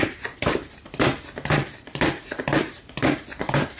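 A deck of cards shuffled in the hands, with soft papery swishes of card on card about twice a second.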